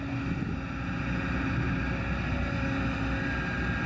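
Kobelco SK200 hydraulic excavator's diesel engine running steadily under working load as the boom and bucket dig into a soil pile: a low, even rumble with a faint steady whine above it.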